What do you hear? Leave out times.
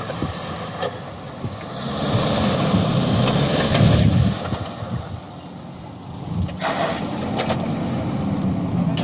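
Tata Hexa SUV's diesel engine running at low revs as it crawls through ruts and over dirt mounds on an off-road course.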